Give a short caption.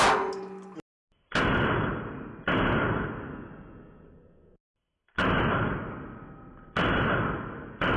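.22 LR Manurhin Walther-pattern pistol fired in an indoor range.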